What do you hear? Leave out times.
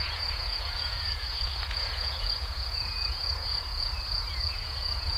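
Outdoor ambience at the nest microphone: a continuous high-pitched pulsing buzz, typical of insects such as crickets, with short bird chirps scattered throughout and a low wind rumble underneath.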